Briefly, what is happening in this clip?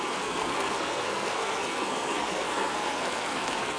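A shallow creek rippling over rocks in steady riffles.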